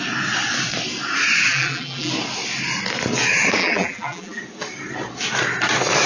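Paper rustling and sharp clicks from an open textbook being handled and its pages shifted, the loudest clicks about three and a half seconds in. Short irregular calls or voices sound faintly in the background throughout.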